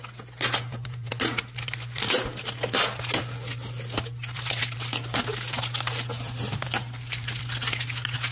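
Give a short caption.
Plastic shrink-wrap being torn and peeled off a perfume box.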